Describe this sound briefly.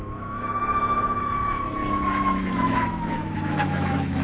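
Propeller-driven aircraft engine passing by, its pitch falling slowly as it goes.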